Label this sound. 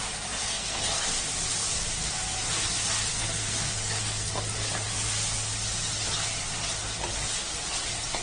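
frying meat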